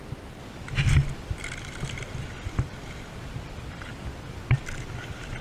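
A hooked fish splashing at the water's surface while a spinning reel is cranked, with two sharp clicks, one at the start and one a little before the end.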